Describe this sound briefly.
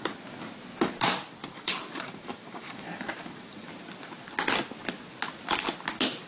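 Plastic snap clips of an MSI GT60 laptop's cover panel above the keyboard clicking into place as it is pressed down by hand. The clicks are irregular and sharp, three of them louder than the rest, with light handling rustle between.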